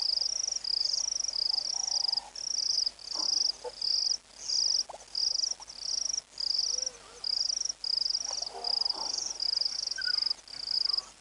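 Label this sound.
insect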